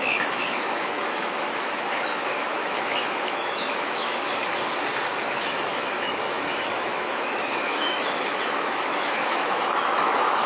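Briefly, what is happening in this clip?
Steady outdoor insect chorus, with several short trains of rapid high chirps.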